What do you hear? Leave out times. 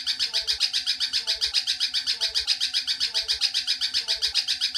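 Eurasian tree sparrow giving a long, fast chattering call.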